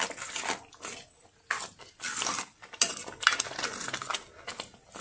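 Metal spoon stirring and mashing thick, wet mustard greens in a steel kadai. The spoon makes irregular scraping and stirring strokes against the pan, several a second.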